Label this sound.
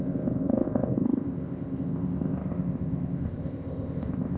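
vehicle engine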